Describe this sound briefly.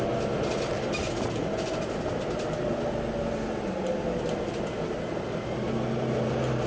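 Volvo B9TL double-decker bus under way, heard from inside the passenger saloon: its six-cylinder diesel engine and driveline run steadily.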